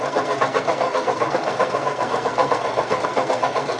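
Domestic sewing machine running steadily as it sews a triple straight stitch on knit fabric, the needle moving back and forth, with a fast, even rhythm of needle strokes.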